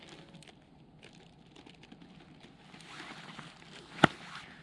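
A thin plastic bag crinkling and rustling in the hands in several spells, with one sharp click about four seconds in.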